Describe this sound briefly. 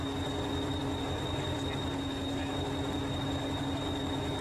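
Hastings diesel-electric multiple unit 1001 standing with its English Electric diesel engine idling: a steady low hum with a thin high whine over it.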